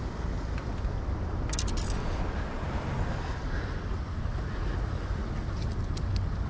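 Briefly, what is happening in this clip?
Steady wind rushing on the microphone over surf on the jetty rocks, with a strong low rumble.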